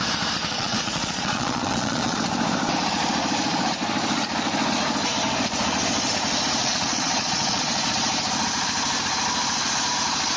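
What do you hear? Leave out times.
Stationary diesel engine running steadily, belt-driving a homemade circular saw that rips a lamtoro (leucaena) log. A higher whine from the blade cutting the wood comes and goes several times as the timber is fed through.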